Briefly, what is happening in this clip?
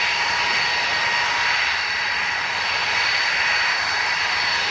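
Ilyushin Il-76's four turbofan engines running at low power as the aircraft taxis, a steady jet rumble with high whistling whine tones held throughout.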